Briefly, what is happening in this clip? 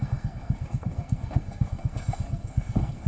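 Single-cylinder Lister-type diesel engine of an 8 hp borewell water pump set, running with a steady, low, rhythmic exhaust beat.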